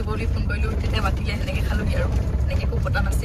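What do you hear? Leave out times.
Steady low rumble of a car's engine and tyres heard inside the cabin while the car is driving, under a woman talking.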